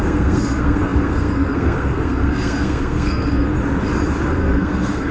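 MTR M-train electric multiple unit heard from inside the car as it runs out of an underground station into the tunnel: a steady rumble of wheels on rail and traction equipment, with a low steady hum.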